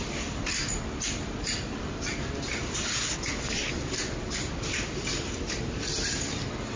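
Short scratchy rustling and handling noises, about one or two a second, over a steady low background rumble, as clothes on a rack are handled.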